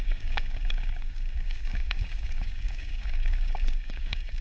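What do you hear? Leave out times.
Mountain bike descending a dirt trail at speed: a steady rumble of wind on the microphone and tyres on the dirt, with frequent rattles and clicks from the bike over bumps.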